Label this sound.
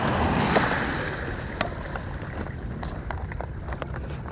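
waves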